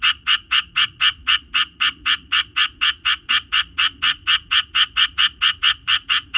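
Japanese tree frog calling: a steady, rapid series of croaks, about four a second, that stops abruptly shortly before the end.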